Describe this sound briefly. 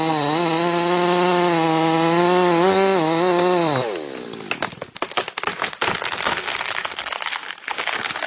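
Chainsaw running in the cut through a large tree trunk, its pitch wavering slightly.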